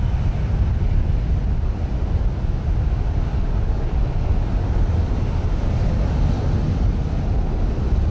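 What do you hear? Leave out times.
Douglas DC-8-73CF's four CFM56 turbofan engines running at low power as the freighter taxis, a steady jet rumble mixed with heavy wind buffeting on the microphone.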